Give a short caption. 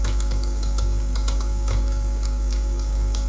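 Computer keyboard typing: a run of irregular keystroke clicks as a word is typed out, over a steady low electrical hum.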